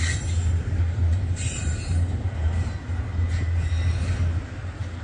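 Union Pacific double-stack container train rolling past, its wheels and cars making a loud steady low rumble. There are brief clanks and a short high wheel squeal near the start, and another clank about one and a half seconds in.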